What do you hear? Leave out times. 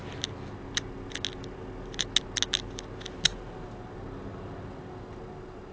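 Mercedes-Benz Citaro C2 Euro 6 city bus idling at a standstill, a steady engine hum.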